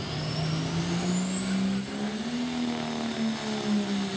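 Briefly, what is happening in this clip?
Diesel pickup truck pulling a weight sled at full throttle. The engine runs hard at high revs, its pitch climbing and sagging under the load.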